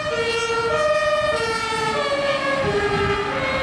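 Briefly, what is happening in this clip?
German two-tone emergency sirens (Martinshorn) of an ambulance and an emergency doctor's car, alternating steadily between a high and a low note.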